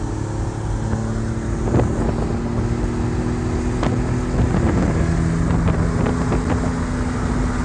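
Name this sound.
truck engine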